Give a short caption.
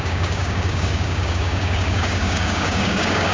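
Diesel-hauled passenger train passing at speed.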